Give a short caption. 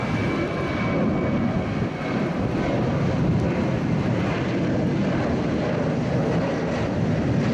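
Jet engines of departing airliners climbing out at takeoff power.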